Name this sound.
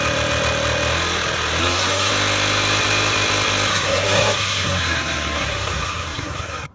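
scooter engine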